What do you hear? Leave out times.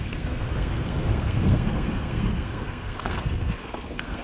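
Wind buffeting the camera microphone and tyres rumbling over a dirt trail as a downhill mountain bike rolls along, with a few sharp clicks and rattles from the bike over bumps.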